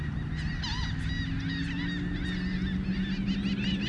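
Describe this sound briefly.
A flock of birds calling continuously, a dense chorus of short honking calls, over a low droning hum that slowly wavers in pitch.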